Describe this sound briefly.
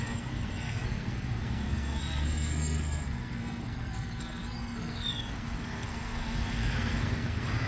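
Road traffic on the street beside the path.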